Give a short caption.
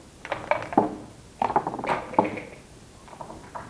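Backgammon checkers clicking and clacking against the board and each other as they are moved and borne off, with dice rolled onto the board. An irregular run of sharp clicks.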